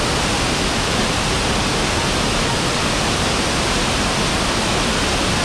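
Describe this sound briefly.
A large waterfall's falling water, a loud, steady rush that never lets up.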